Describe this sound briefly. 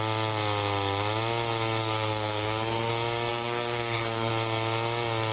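Homelite XL top-handle chainsaw's two-stroke engine running at full throttle while cutting through a log, its pitch dipping and recovering several times under the load of the cut.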